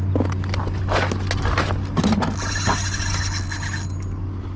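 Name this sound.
engine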